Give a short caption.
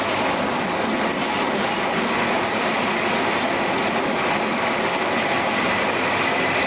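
An InterCity 125 high-speed train runs past close by, its coaches rolling over the track with a loud, steady rumble and a faint high tone.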